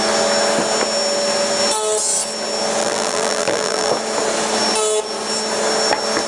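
Triton router spinning a biscuit-jointing cutter in a router table, a steady high whine over rushing noise. It cuts briefly into pine twice, about one and a half and four and a half seconds in, then is switched off near the end, its whine falling as it spins down.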